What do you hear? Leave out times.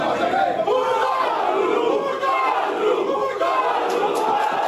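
A football team in a dressing-room huddle shouting together as one loud group, a pre-match rallying cry of many overlapping men's voices.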